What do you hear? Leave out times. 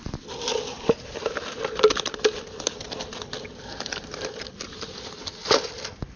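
Rustling and irregular clicking of a black mesh fish keep-net being handled and pulled by its cord on grassy ground.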